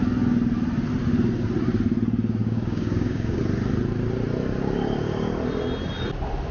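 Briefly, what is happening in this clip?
An engine running.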